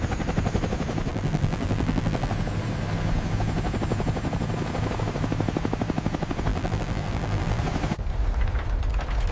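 Heavy twin-rotor helicopter hovering, its rotor blades chopping fast and steadily over a low engine rumble. About eight seconds in the higher hiss drops away and the low rumble carries on.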